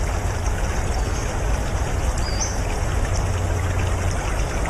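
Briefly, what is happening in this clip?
Steady soft trickle of a shallow tidal creek running over gravel, over a low rumble.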